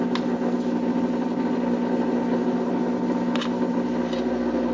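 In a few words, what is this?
machine hum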